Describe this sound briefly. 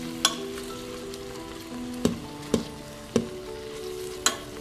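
Beef cubes sizzling in hot olive oil in an electric pressure cooker's inner pot on its sear/sauté setting. About five sharp clicks of metal tongs against the pot as the pieces are turned.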